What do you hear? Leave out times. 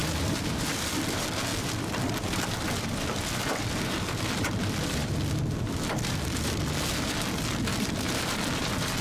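Heavy rain pelting the roof and windshield of a moving car, a steady dense hiss with a low rumble underneath.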